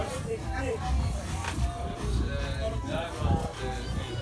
Herman Costerstraat, Den Haag, Nizozemsko - DE HAAGSE MARKT.
THE HAGUE MARKET. A GOOD START FOR A DAY IN THE HAGUE. Market, The Hague.
Zuid-Holland, Nederland, 6 April 2020